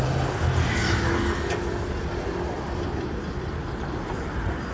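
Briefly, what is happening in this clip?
Steady road traffic noise with a low vehicle engine rumble.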